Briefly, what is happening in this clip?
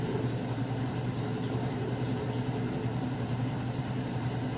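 General Electric Spacemaker portable washing machine (model WWP2050SAXWH) in its spin cycle: the motor runs and the tub spins with a steady low hum, while the drain pump pumps out the water.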